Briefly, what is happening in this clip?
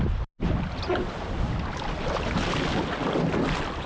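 Wind buffeting the microphone over water splashing from paddle strokes as a surfski is paddled out through shallow water.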